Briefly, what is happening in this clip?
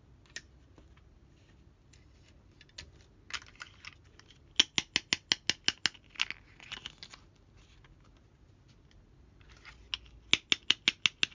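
Small plastic toy compact mirror handled close up: quick runs of sharp clicks and taps from fingernails on the hard plastic, in four bursts, with soft rustling and single clicks between.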